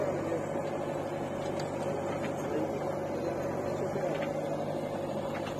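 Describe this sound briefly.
Diesel engines of an Eicher tractor and a JCB 3DX backhoe loader running steadily, an even hum with no change in speed, with a few faint clicks.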